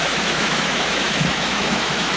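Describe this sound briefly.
Creek water flowing steadily.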